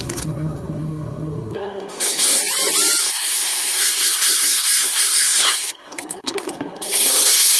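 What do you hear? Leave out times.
Cordless drill boring a hole through the plywood hull of a model boat.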